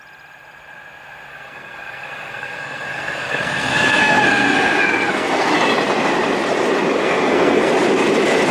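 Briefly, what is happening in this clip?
A Class 66 diesel-electric locomotive.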